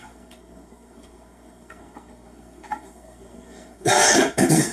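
Two harsh throat-clearing coughs in quick succession, a little over three and a half seconds in.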